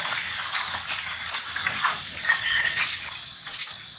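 Short, high-pitched animal squeaks, each dipping then rising in pitch, repeated about once a second over a steady rustling hiss.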